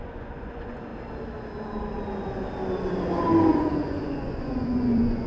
Sound effects > Vehicles
A Tram passes by
Passing, Tram, Tram-stop